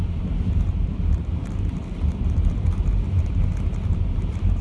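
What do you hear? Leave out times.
Car cabin noise while driving in heavy rain: a steady low rumble of engine and wet road, with raindrops ticking on the windscreen and a few sharp knocks.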